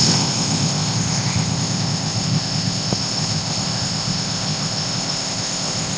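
A steady, high chorus of night insects trilling without a break, over a faint low hum.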